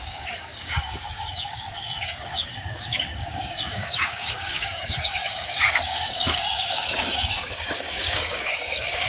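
Small birds chirping here and there, a few short calls each second, over a faint steady outdoor background.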